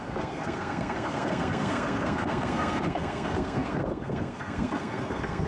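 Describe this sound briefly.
Manx Electric Railway tramcars running along the track: steel wheels rumbling and clacking over the rails, with a steady rattle.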